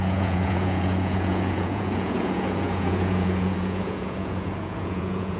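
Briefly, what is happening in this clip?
Kubota DC70 Plus combine harvester's diesel engine and threshing machinery running steadily as it cuts rice, a constant deep hum with a noisy mechanical layer above it.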